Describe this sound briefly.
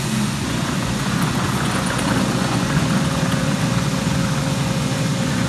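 Small caster wheels of a bee-striped Wheely Bug ride-on toy rolling across a concrete warehouse floor with a low rumbling rattle, over a steady low hum.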